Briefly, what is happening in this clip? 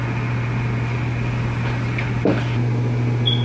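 A steady low hum with room noise.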